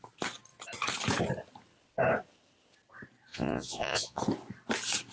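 A paper airplane being flipped over and its second wing folded down by hand: the paper rustles and creases in a series of short, irregular crinkles and scrapes.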